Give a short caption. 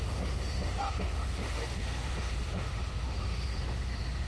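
Crane truck engine running steadily.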